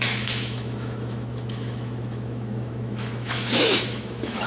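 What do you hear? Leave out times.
A few brief swishing, rubbing noises from the hand-held camera being moved.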